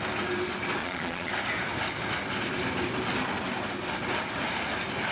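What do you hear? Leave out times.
A long freight train of loaded timber wagons rolling past close by as it departs behind an Infranord MZ diesel locomotive: steady rumble and clatter of wagon wheels on the rails, with a faint intermittent squeal.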